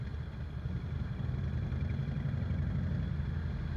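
Cruiser motorcycle engine running at road speed, a steady low rumble that grows slightly louder about one and a half seconds in.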